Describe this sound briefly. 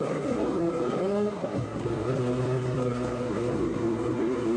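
Car engine running under way, heard from inside the cabin with road noise, its tone shifting slowly as it pulls along.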